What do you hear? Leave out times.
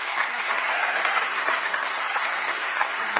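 Large seated audience applauding, a dense, steady clapping.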